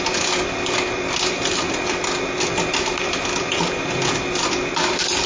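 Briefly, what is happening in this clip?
A large moth fluttering inside a glass terrarium.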